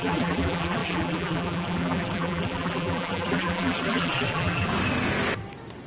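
Steady road traffic noise from passing cars and motorcycles, which drops off abruptly about five and a half seconds in.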